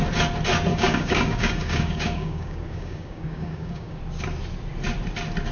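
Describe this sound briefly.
Bottle gourd being grated by hand on the coarse side of a stainless steel box grater.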